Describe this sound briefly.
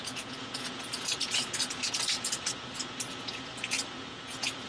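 Foil trading-card pack crinkling and crackling irregularly as gloved hands tear it open and crumple the wrapper.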